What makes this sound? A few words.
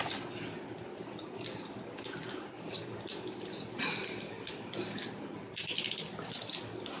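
candy wrapper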